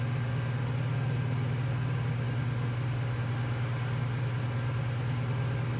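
An IBM PC XT (5160) running, with a steady low hum and a faint hiss from its power-supply fan and spinning hard drive.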